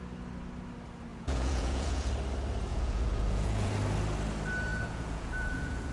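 Road traffic passing close by on a city street: car engines and tyre noise that start suddenly about one and a half seconds in and cut off abruptly about a second before the end. Three short, steady high beeps sound in the second half.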